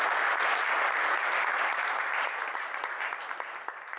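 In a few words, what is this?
applause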